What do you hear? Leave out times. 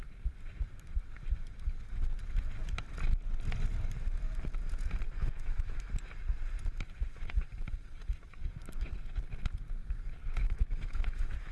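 Wind rumbling on the camera microphone during a fast downhill mountain-bike descent, with the tyres running over dry dirt and the Cannondale Claymore full-suspension bike rattling and knocking over bumps throughout.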